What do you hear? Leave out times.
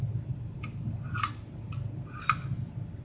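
Metal clicks and clinks from a compact folding card-type gas stove being handled and turned over, its hinged metal pot supports and steel body knocking.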